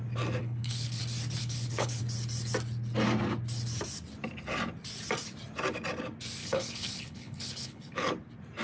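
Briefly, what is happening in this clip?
Aerosol spray can of finish hissing in short and longer bursts, with rubbing and handling noises between them.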